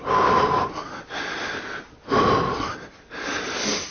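A man breathing hard and out of breath from exercise: two loud exhales about two seconds apart, each followed by a quieter inhale.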